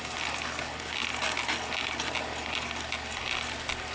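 Omega VRT330 vertical slow juicer running: a steady low motor hum with irregular crackling and clicking as the auger crushes produce.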